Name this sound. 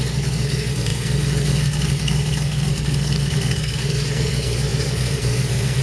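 car engine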